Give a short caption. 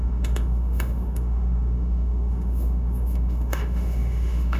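A handful of light clicks and ticks from an oil pressure gauge sensor being handled.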